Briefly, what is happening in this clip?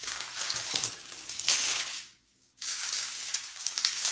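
Small plastic bags of diamond-painting drills crinkling as they are handled and laid down on the canvas, on and off.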